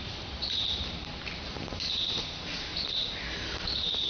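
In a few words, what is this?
chirp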